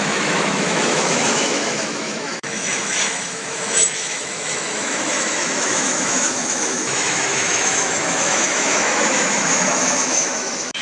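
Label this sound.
jet engine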